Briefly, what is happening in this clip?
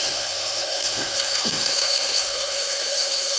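Small Lego Power Functions electric motor running steadily with a whine, turning the model's plastic gearing.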